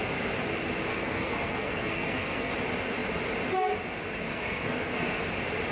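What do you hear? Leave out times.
Electric commuter train running along the track, heard from inside the driver's cab as a steady rumble.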